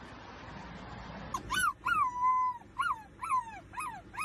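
Puppy howling in a run of short yelps that rise and fall in pitch, one held a little longer, about two a second, starting about one and a half seconds in.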